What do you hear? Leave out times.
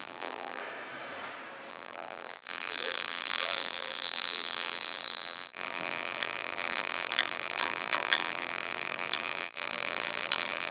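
Metal clinks and knocks from clamp plates and brackets being fitted onto a sprayer's wheel mount, over a steady machine hum. The sound breaks off for a moment at each of several edits.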